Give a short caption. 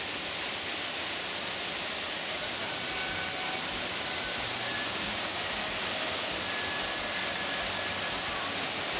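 Whitewater rapids rushing steadily: a dense, even noise of foaming water pouring over rocks and small cascades.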